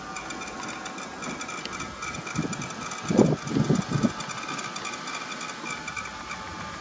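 Garden-railway model tram's small electric motor and gears running with a steady, pulsing whine as it travels along the track. A brief cluster of louder low sounds comes about three and a half seconds in.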